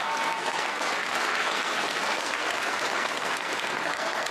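Audience applauding steadily, a dense patter of many hand claps.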